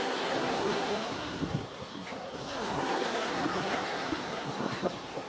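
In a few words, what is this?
surf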